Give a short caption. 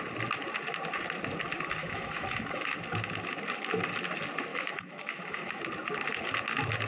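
Underwater ambience heard through a GoPro housing: a dense, steady crackle of fine clicks, with irregular low bubbling rumbles and a couple of sharper clicks.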